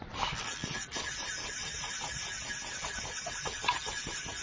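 Close water noise: a steady rushing hiss full of irregular small splashes, close to the microphone, beside a freshly netted white-spotted char.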